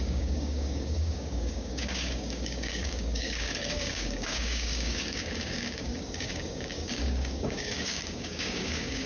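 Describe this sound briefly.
Bialetti Moka Alpina stovetop moka pot brewing over a gas flame, its coffee flowing up the spout and bubbling with a steady crackling hiss and many small pops. Gusting wind rumbles on the microphone.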